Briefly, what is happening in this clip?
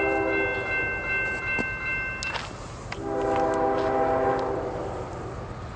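Multi-chime air horn of an approaching CSX freight led by a GE ES40DC locomotive, sounding six blasts of mixed length, long and shorter, as it nears.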